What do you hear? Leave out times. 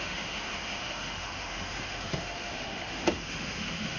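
Ford 6.0 Power Stroke V8 turbodiesel idling steadily.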